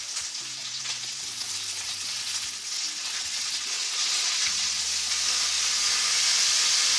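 Chicken thigh fillets sizzling in hot oil in a frying pan as they are glazed with a soy-sauce-and-sugar sauce. The sizzle grows louder about halfway through.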